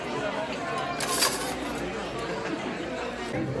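Background chatter of a busy restaurant dining room, with a brief clatter of cutlery about one and a half seconds in.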